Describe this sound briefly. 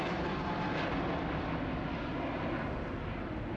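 Airbus A321neo's twin Pratt & Whitney geared turbofan engines at takeoff thrust as the airliner lifts off and climbs out. The loud rushing jet noise carries faint whining tones.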